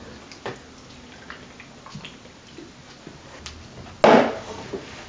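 A man spluttering out a mouthful of beer: faint small sounds of drinking, then about three and a half seconds in one sudden loud spray that trails off over half a second.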